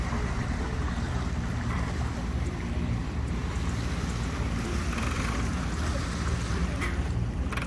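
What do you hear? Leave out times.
Sailing yacht under way: a steady low drone with water washing along the hull and wind over the deck.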